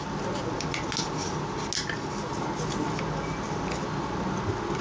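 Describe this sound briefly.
About five sharp clicks from a small plastic motion-activated LED light and its magnetic metal mount plate being handled.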